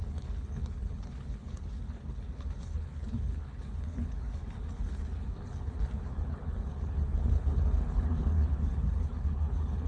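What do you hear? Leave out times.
A car driving on wet city streets.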